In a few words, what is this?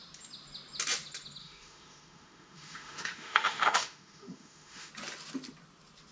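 bolts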